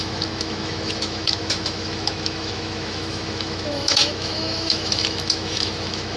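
Plastic construction-toy pieces clicking and clattering as they are handled and fitted together: a scatter of light clicks, with a sharper clack about three and a half seconds in and another near the end, over a steady faint hum.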